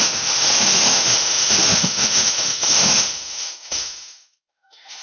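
Plastic packing wrap rustling and crinkling as it is pulled off a computer power supply, dying away about three and a half seconds in.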